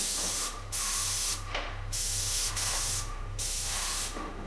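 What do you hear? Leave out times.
Airless paint spray gun with a 310 fine-finish tip at around 1400 PSI spraying primer onto banister spindles in short hissing bursts, the trigger pulled on and off over and over.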